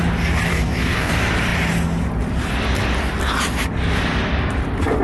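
Rubber tires rubbing and swishing as they are handled and stacked into racks, a soft swish every second or two over a steady low hum, with a short squeak near the end.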